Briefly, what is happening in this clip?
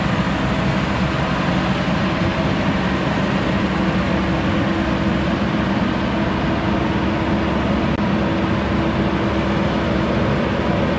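Diesel farm machinery running steadily: a Gregoire G106 grape harvester driving up the vineyard track, with a tractor close by.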